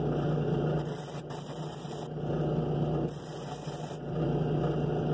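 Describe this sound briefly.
Drill press running steadily with a sanding drum in its chuck, a constant motor hum, with stretches of scratchy sanding on and off as the inside of a cherry wood bowl is pressed against the spinning drum.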